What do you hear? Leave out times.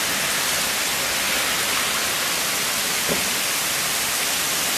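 Heavy rain pouring down onto paving and ground, a steady even hiss.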